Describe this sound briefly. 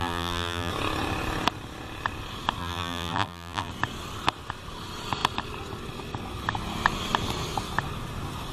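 Road and traffic noise heard from a moving bicycle.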